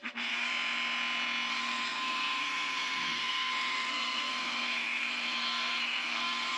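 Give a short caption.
A low steady hum with light ticks.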